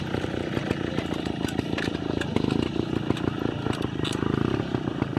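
Trials motorcycle engine running with a rapid, steady putter, the revs rising a little now and then.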